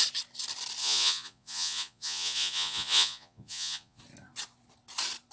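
Snap-off craft knife blade scraping and shaving dry floral foam in a series of rasping strokes, some long and some quick, as the rounded top of the foam is levelled flat.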